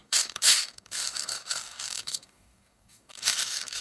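Fingers sifting through a compartment of loose plastic LEGO minifigure hands and parts, the small pieces rattling against each other in three stretches.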